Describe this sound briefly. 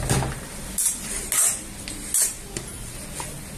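A metal spoon clinking and scraping against a steel ring mould as steamed vermicelli is packed into it, in irregular knocks and scrapes with a few louder clanks scattered through.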